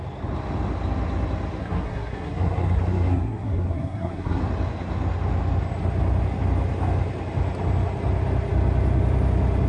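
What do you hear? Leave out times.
A semi-truck driving at road speed.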